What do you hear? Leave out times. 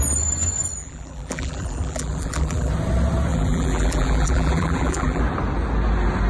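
Steady low outdoor street rumble, with a few sharp clicks and handling sounds as a firework fountain's fuse is lit with a lighter.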